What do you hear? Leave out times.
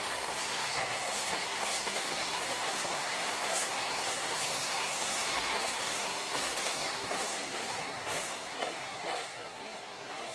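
Container freight train hauled by an electric locomotive passing close by, its wagon wheels clattering over the rail joints in a steady run of clacks.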